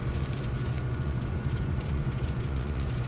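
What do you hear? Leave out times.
Iveco Stralis 450 truck cruising at motorway speed, heard from inside the cab: a steady low drone from its 451 hp diesel engine at about 1500 rpm, with tyre and road noise.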